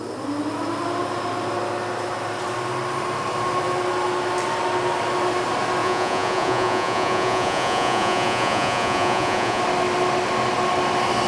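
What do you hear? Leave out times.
Fans of a laser-cutter fume-extraction setup running during an acrylic cut: a steady rush of air with a hum of several tones.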